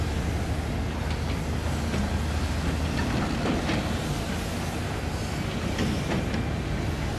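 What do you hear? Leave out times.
Diesel engine of heavy tracked earthmoving machinery running steadily under work, with clanks now and then.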